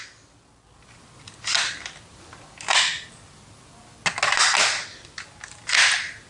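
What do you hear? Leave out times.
Sharp plastic clicks and clacks from a LEGO-brick MP5 model as its reloads are acted out by hand, coming in small clusters with short pauses between them.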